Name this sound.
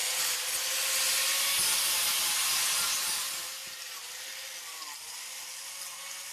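angle grinder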